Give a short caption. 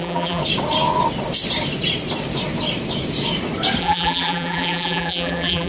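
A rooster pecking feed from a clay bowl: irregular quick beak taps and clicks on the grain and bowl.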